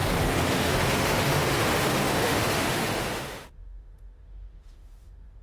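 Waterfall roar, a loud steady rush of falling water, cutting off abruptly about three and a half seconds in to a faint low hum.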